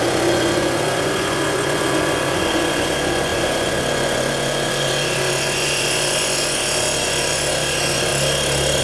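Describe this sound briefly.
A Makita 18V cordless reciprocating saw running continuously, its blade sawing through a thick square steel tube held in a vise.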